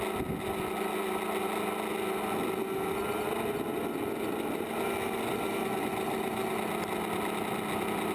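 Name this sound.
tricopter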